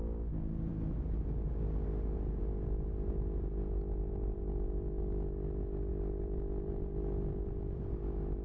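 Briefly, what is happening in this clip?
CFMoto 400NK's parallel-twin engine under way at expressway speed.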